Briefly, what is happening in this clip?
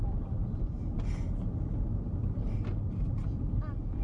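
Steady low road and engine rumble inside the cabin of a moving car, with a faint steady hum.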